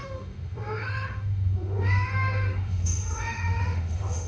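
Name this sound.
cat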